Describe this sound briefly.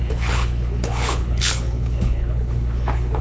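Cellophane and foil wrapping on sports trading card boxes being torn and rustled open.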